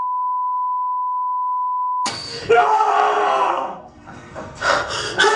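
A steady single-pitched bleep tone, about 1 kHz, lasting about two and a half seconds with all other sound cut out under it. It stops abruptly and is followed by loud yelling in the small, boxy space of an elevator.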